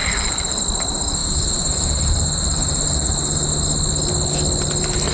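Steady, high-pitched trilling of an insect chorus, continuous and unbroken.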